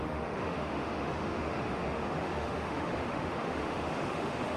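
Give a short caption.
Sea surf heard as a steady, even rush, with no single wave break standing out.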